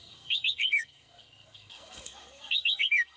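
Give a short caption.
Red-whiskered bulbul calling.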